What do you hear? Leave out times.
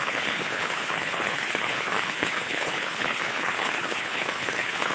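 Heavy rain falling steadily on the flooded pond's water and the wet ground: an even, unbroken hiss.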